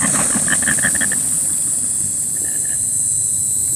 Sound effects > Animals
Water Birds - Anhinga; Croak and Flapping Wings
An anhinga, otherwise known as an American darter, flies away to another pond while vocalizing. Recorded with an LG Stylus 2022 at Hawk's Point Golf Course in Vidalia, Georgia, United States.
nature, snakebird, darter, croak, flap, swamp, wing, wetland, bird, anhinga, fly